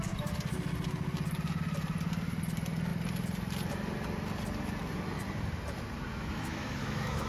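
A motor vehicle's engine running as a fast-pulsing low hum, loudest in the first two and a half seconds and then easing off.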